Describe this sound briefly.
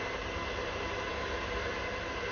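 NutriBullet blender running steadily with a motor whine, held down to blend milk, Oreo biscuits and ice into a milkshake.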